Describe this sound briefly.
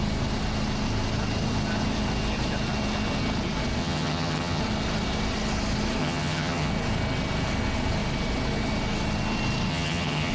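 A loud, even rushing noise of floodwater.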